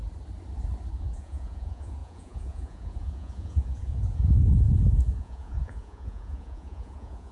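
Wind buffeting a phone's microphone: a fluctuating low rumble with a stronger gust about halfway through.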